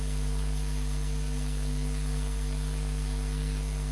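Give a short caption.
Steady low electrical hum, a mains-type hum with several fixed tones and a faint hiss, with no voices.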